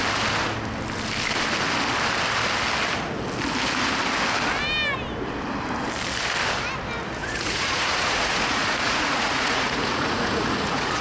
Skwer 1 Dywizji Pancernej WP, Warszawa, Pologne - Multimedialne Park Fontann (a)
Multimedialne Park Fontann (a), Warszawa
Warsaw, Poland, 17 August 2013, ~12:00